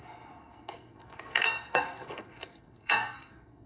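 Metal knife and fork clinking and scraping against a ceramic bowl while cutting food, with three sharp clinks: two close together about one and a half seconds in and another about three seconds in.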